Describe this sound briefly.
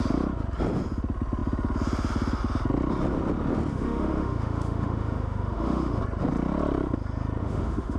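Yamaha WR450 dirt bike's single-cylinder four-stroke engine running off-road, its note rising and falling over and over as the throttle is worked. Occasional clatters and scrapes are mixed in.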